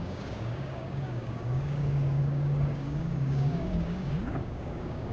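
Motorboat engine running at a steady pitch over rushing water, the pitch climbing a little past the middle and then swinging up and down quickly near the end, as with throttle changes.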